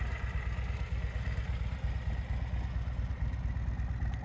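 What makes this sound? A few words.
motorcycle engine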